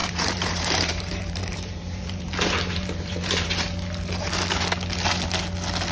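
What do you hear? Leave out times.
Clear plastic packaging bags crinkling irregularly as a USB-C cable and charger are handled and set aside, over a steady low hum.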